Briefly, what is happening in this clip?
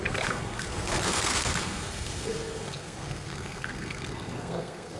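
A gondola oar working in canal water makes splashing and swirling sounds.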